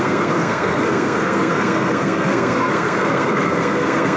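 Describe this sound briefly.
Steady, continuous street ambience of a roadshow procession: a dense, unbroken wash of vehicle engine noise and crowd din, with no single sound standing out.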